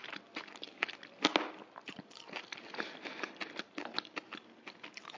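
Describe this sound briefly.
Close-miked chewing of a mouthful of dahi puri.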